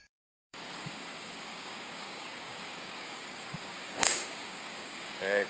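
A single sharp crack of a golf club striking the ball on a tee shot, about three and a half seconds in, over steady faint outdoor ambience. The club is not a driver.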